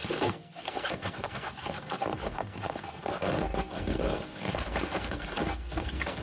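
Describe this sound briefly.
Thin plastic bag crinkling and rustling as eggplant pieces are shaken in it with starch powder.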